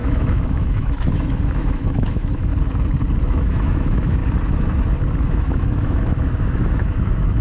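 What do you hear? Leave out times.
Wind buffeting the microphone and a mountain bike's tyres rumbling over a dirt trail on a fast downhill run, with scattered clicks and rattles from the bike.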